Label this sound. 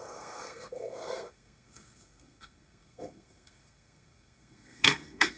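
marker pen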